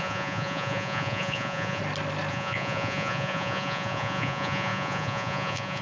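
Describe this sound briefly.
A thin stream of treated water running from a hose outlet and splashing into a small plastic bowl, over a steady low hum, with a few sharp ticks.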